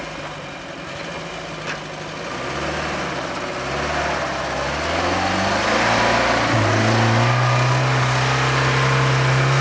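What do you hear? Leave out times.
UAZ-469's four-cylinder petrol engine pulling under load through mud and water.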